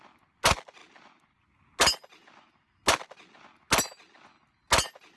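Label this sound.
pistol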